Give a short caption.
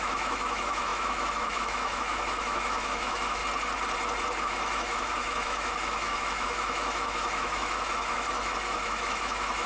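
AMA 714B mini lathe running, its motor and spindle giving a steady whine while it turns a titanium bar.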